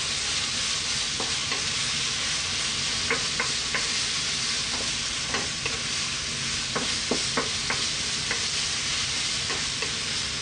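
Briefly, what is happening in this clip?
Pork strips and sliced red onion sizzling in oil in a hot wok, stirred with a wooden spatula that scrapes and clicks against the pan now and then.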